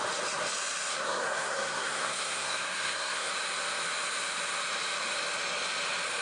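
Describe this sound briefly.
Shop vacuum running steadily, its narrow nozzle sucking loose coffee grounds out of a coffee grinder's burr chamber.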